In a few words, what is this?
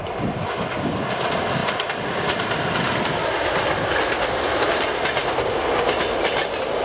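passenger train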